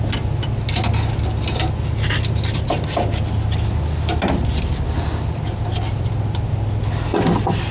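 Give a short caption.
Scattered clinks, taps and scrapes of a thin wire rod and camera cable being worked against the metal of a backhoe's frame and gearbox, with a low steady hum underneath.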